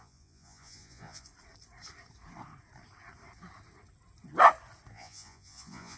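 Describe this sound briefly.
Dogs play-fighting, panting through most of it.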